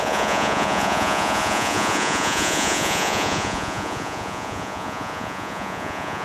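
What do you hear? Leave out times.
Road traffic passing close by, cars and a heavy truck among them: a continuous rush of engines and tyres that swells and eases.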